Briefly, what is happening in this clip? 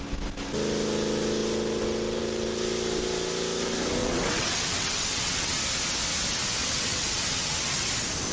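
Race-built Ford Mustang's engine, with freshly installed cams, making a pull on a chassis dyno. It runs steady.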